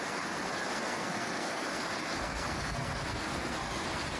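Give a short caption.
Small rocky mountain stream rushing and splashing over stones, a steady rush of water that cuts in suddenly after a moment of silence.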